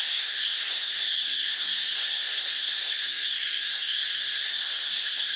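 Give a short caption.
A steady, high-pitched insect chorus, even and unbroken.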